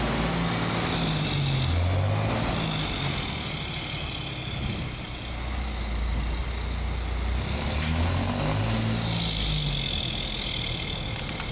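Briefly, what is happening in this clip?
Mercedes-Benz diesel engine of a Freightliner M2 roll-off truck pulling away with a deep growl, its pitch rising and falling several times as it works up through the gears.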